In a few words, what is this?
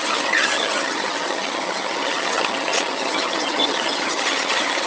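restaurant ambience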